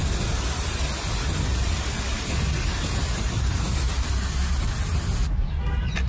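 Spray nozzle misting water onto a potted seedling: a steady hiss that cuts off near the end.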